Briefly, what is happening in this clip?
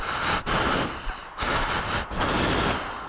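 A person's breathing close to the microphone.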